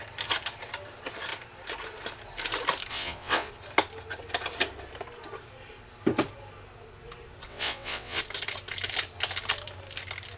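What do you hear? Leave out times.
Trading-card packaging being handled by hand: irregular clicks, rustling and crinkling of cards and foil wrappers.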